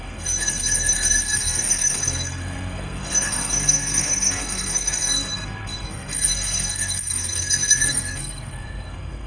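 Altar bells rung three times at the elevation of the chalice after the consecration at Mass, each ring lasting about two seconds with short gaps between them.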